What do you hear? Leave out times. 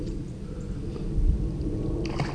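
A small hooked fish splashing at the surface as it is drawn to a landing net, over a steady low rumble on the microphone.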